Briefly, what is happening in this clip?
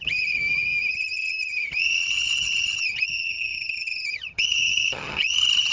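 A long run of loud whistle blasts from different people blowing handheld whistles, one after another.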